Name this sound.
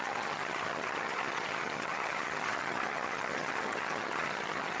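audience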